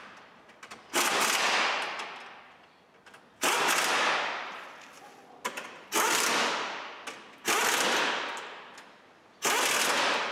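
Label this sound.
power tool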